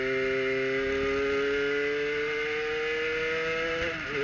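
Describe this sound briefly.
Onboard sound of a Kohler-powered Prototype 1 race car's engine under hard acceleration. The revs climb and break with quick upshifts.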